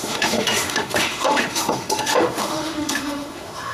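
Spanner clicking and clinking against a steel stud and nut as the stud holding a Landi Renzo CNG pressure reducer to the car body is worked loose; an irregular run of sharp metallic clicks, the loudest about one and a half and two and a half seconds in.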